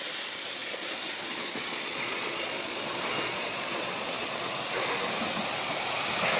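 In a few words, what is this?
steam locomotive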